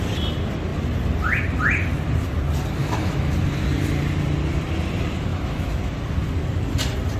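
Street noise: a steady low rumble of traffic, with two quick rising chirps about one and a half seconds in and a couple of sharp clicks near the end.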